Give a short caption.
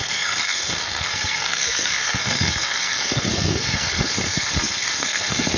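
Self-shielded flux-cored arc welding with Lincoln NR-311 wire: the arc runs without a break as a steady, crackling hiss while a full-penetration weld is laid on a steel beam's bottom flange.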